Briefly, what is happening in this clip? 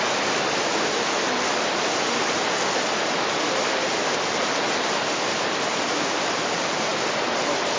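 Fast, shallow river rushing over rapids: a steady, even noise of white water.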